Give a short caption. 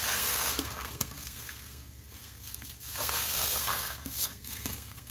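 Hands squeezing a wet, soapy sponge.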